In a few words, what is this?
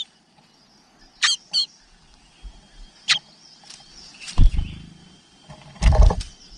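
grass rustling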